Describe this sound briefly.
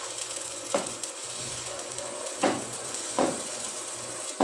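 Stick (arc) welding on a metal pipe frame. After two brief bursts.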